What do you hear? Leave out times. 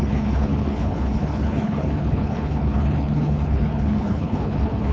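CNR Changchun-built MTR C-Stock electric multiple unit pulling out of the station and running away along the platform: a steady low rumble of traction motors and wheels with a low hum.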